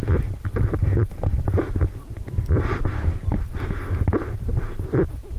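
Repeated low thumps and rubbing from a camera riding on a swaying elephant's saddle, with a breathy huff near the end.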